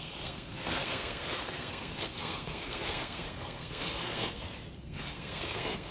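Rustling of a cloth bag and plastic wrapping being handled, opened and rummaged through, going in uneven swells with brief pauses.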